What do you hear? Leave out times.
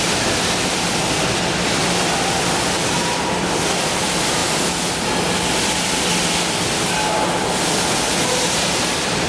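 Steady machinery noise of an aluminum cookware production line's conveyors and presses, a loud even din with a low hum and a thin high tone running through it. A few faint clicks stand out now and then.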